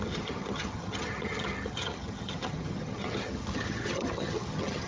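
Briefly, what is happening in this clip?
Small hand wrench clinking and clicking against the battery terminal bolts and nuts as the wire connections are tightened.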